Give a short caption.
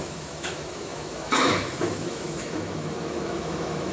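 Factory workshop sound.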